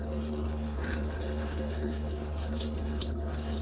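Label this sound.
paper folding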